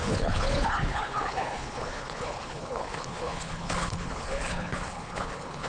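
A mini golf putter tapping a ball: one sharp click about two seconds in, with a few weaker clicks later, over faint voices.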